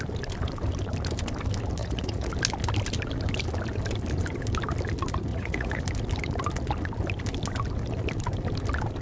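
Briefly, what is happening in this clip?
Liquid bubbling steadily in a cauldron: a continuous low bubbling with many small pops throughout.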